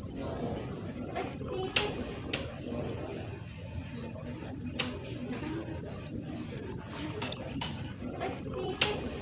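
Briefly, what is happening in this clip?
A caged mantenan songbird calling in quick, irregular runs of short, very high, thin notes that slur downward, broken by sharp clicky notes.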